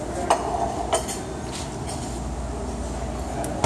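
Steady mechanical hum with a constant low tone, broken by three short sharp clicks or knocks: about half a second in, just after a second in, and near the end.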